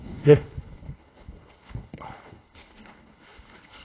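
A short spoken "yes" (네), then faint hearing-room background: scattered soft knocks and rustles with a distant murmur of voices.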